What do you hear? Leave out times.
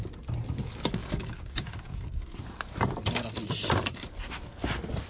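Wind rumbling on the microphone.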